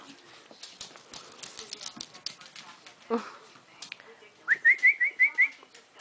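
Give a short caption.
Seven-week-old Shih Tzu puppies yapping at play.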